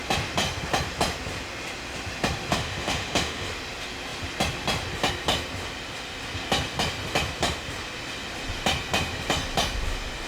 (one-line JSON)
{"title": "Fongshan, Kaohsiung - Beside the railroad", "date": "2012-03-17 13:46:00", "latitude": "22.63", "longitude": "120.36", "altitude": "10", "timezone": "Asia/Taipei"}